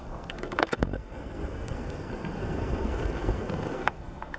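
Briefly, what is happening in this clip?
Freight cars rolling slowly past during yard switching: a steady low rumble of wheels on the rails.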